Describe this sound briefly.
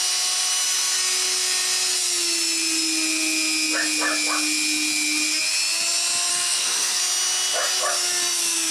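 Small handheld electric engraver running with a steady high whine as its bit grinds small pits into the plastic body of a power triac. The pitch sags a few times as the bit bites in.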